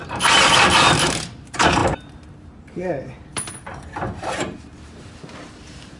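Clatter and scraping of metal tools and hardware being handled on the concrete under a truck, loudest in a rush of about a second near the start, then a second short clatter and a few small ticks and scrapes.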